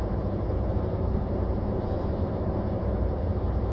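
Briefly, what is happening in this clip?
Bus engine and cabin noise heard from inside the bus.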